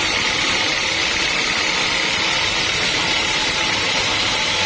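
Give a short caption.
Band sawmill blade cutting lengthwise through a teak log, a steady, unbroken sawing noise.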